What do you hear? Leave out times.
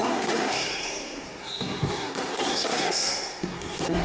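A long squash rally.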